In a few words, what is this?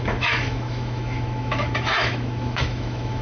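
spatula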